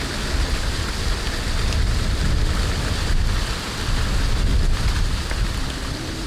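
Cat chewing and licking up raw fish scraps close to the microphone: a dense, irregular wet crackling over a low rumble.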